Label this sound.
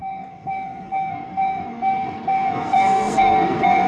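level crossing bell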